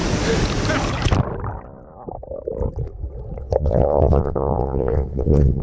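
Rushing river water, cut off about a second in as the camera is dunked underwater, giving way to muffled underwater rumbling with bubbles and scattered knocks.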